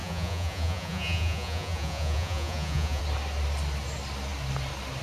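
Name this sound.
vehicle engine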